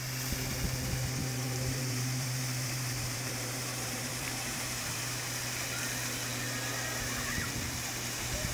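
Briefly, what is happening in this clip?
Steady low electric hum of a swinging pirate-ship ride's drive machinery as the ship swings.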